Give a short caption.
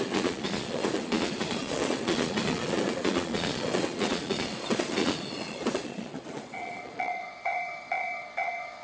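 Freight train of container flatcars rolling close past on the Tokaido freight line: a dense, rapid clatter of wheels over the rail joints.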